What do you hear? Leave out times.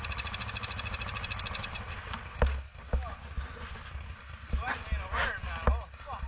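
Yamaha Grizzly 660 ATV engine running steadily under way on the trail.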